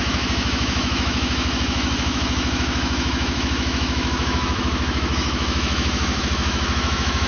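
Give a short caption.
Band sawmill running steadily, a low even drone from its drive under the hiss of the blade cutting through albasia wood logs.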